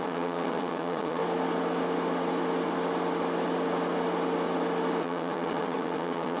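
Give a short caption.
Helicopter in flight heard from inside the cabin: a loud, steady drone of engine and rotor with a constant hum.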